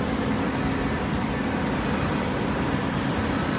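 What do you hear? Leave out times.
Horizontal hydraulic baler running.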